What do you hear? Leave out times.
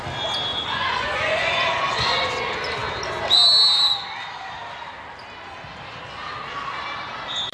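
Volleyball tournament hall din: voices of players and spectators echoing in a large hall, with balls being struck and bouncing.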